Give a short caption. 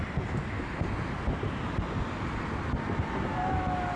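Massed fireworks salute: a continuous rumble of many overlapping shell bursts with crackle.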